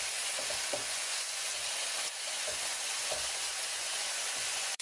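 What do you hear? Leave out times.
Pork and mushrooms sizzling on a round, slotted Korean barbecue grill plate.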